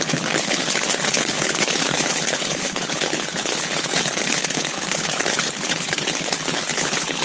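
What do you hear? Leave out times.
Rain falling on a tent's fabric roof: a steady, dense hiss of drops.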